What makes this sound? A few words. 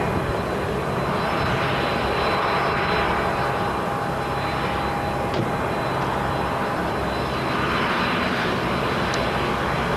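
jet engine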